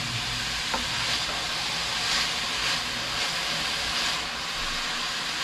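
Chopped vegetables sizzling in hot oil in a large pan, with a sharp knock just after the start as the chopped stems are tipped in, then a steady frying hiss.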